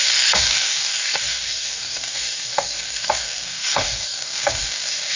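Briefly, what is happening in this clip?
Food sizzling as it fries in a pan.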